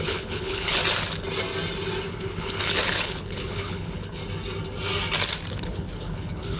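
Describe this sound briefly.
Ghonghi water snails in their shells tipped into a metal wok and stirred with a spatula.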